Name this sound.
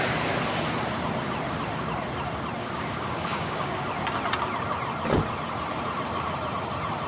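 siren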